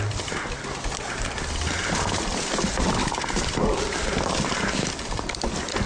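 YT Decoy electric mountain bike ridden down a mossy forest trail: tyres rolling over the ground, with the bike rattling and irregular sharp clicks and knocks as it goes over bumps.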